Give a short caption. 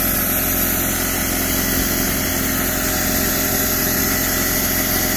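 Wet/dry shop vacuum motor running steadily, sucking the water out of a camper's hot water tank through a hose to winterize it.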